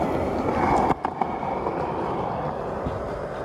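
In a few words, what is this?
skateboard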